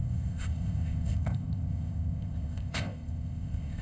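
Truck diesel engine idling steadily, with two sharp clicks from handling the fuel tank and bottle, the louder one about three seconds in.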